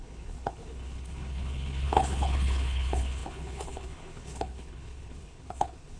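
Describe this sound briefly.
A hand mixing thick gram-flour batter in a steel bowl: soft, irregular wet taps and light clicks against the bowl.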